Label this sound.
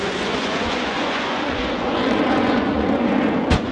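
jet aircraft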